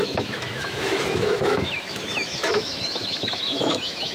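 Small birds singing in many short, high chirps, thickest in the second half, with a few short splashes of oars dipping into the water.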